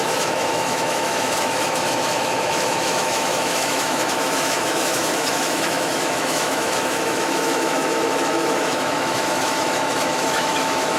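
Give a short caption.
Massey Ferguson 2220 tractor's engine and PTO-driven mower running steadily under load, heard from inside the cab, with a steady whine over a hiss of cutting.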